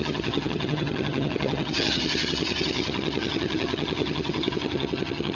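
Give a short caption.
Engine-driven rice thresher running steadily, its spiked wire-loop drum beating the grain off bundles of rice stalks.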